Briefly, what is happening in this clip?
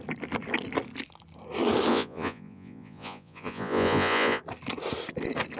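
Close-miked eating of mala xiang guo (spicy stir-fried noodles and vegetables).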